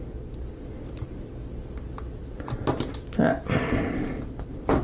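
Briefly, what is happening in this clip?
Hands handling a thin plastic window sheet and its peeled-off protective backing: a few light clicks and taps after a quiet stretch.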